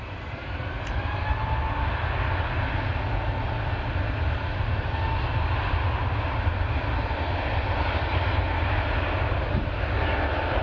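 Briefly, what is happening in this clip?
Airbus A380's four jet engines at takeoff thrust during the takeoff roll.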